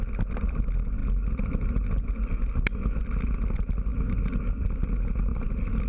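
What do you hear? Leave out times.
Steady rumble of wind on the microphone and tyres on a dirt track, from an action camera carried by a rider on a mountain bike, with a few light rattles.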